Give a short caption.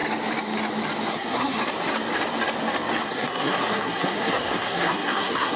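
A WDM3D diesel-electric locomotive hauling an express train goes past with its engine running. Its long rake of passenger coaches follows, wheels clattering steadily over the rail joints.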